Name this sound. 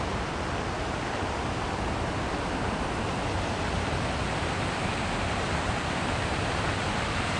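fountain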